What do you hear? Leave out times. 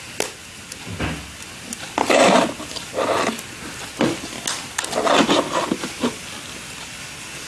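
Rubber bands being worked by hand on a plastic peg loom.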